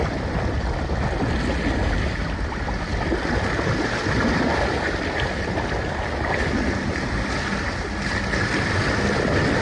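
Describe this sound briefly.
Steady rush of wind and choppy water splashing along the hulls of a small sailing trimaran kayak under way.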